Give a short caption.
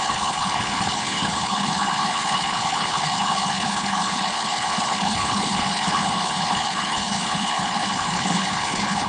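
Small metal lathe running with a spinning metal workpiece in the chuck as the tool takes a turning cut: a steady whine with a high held tone.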